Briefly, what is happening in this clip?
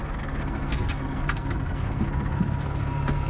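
Diesel engine of a 2003 Pierce Dash fire truck running steadily, likely at idle, with scattered short clicks and rattles and a faint steady high whine.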